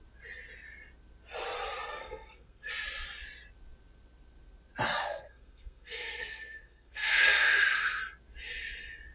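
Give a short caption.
A man breathing hard from the exertion of a one-legged clubbell exercise.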